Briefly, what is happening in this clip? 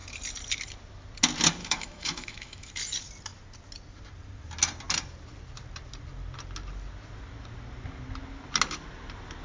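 Hand tools clicking, tapping and scraping on a steel mailbox door and its cam lock as the old lock is worked loose and removed. Scattered sharp metal clicks.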